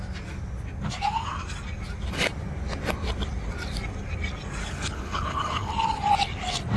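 A few light clicks and crinkles of a plastic water bottle being handled and set down, over a steady low hum.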